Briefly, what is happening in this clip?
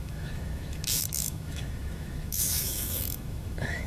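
Nylon zip tie being pulled tight through its ratchet catch.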